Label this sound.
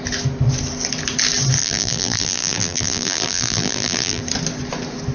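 card pack wrapper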